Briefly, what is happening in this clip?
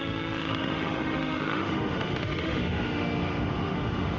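Motorcycle engine running steadily under way, heard from the pillion seat with wind rushing over the microphone.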